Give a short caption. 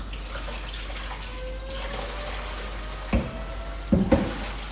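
Water running from a tap into a sink, with a few sharp knocks and clatters as things are rinsed and handled in it.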